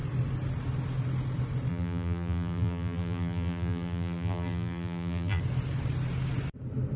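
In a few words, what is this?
machine hum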